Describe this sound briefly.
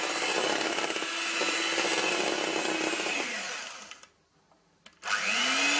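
Electric hand mixer with its beaters whipping cream in a stainless steel bowl.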